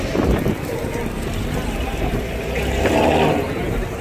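A car engine running steadily at idle, with voices in the background that swell about three seconds in.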